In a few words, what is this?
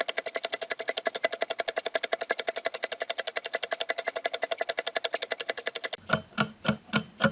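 soundtrack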